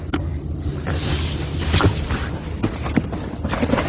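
A hiker's footsteps on a trail: irregular steps, with sharper knocks about a third of a second in and again about two seconds in.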